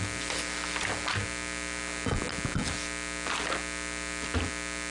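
Steady electrical hum and buzz in the room's microphone system, with scattered knocks, thumps and paper rustles as people get up from their chairs. The sharpest knocks come about two seconds in.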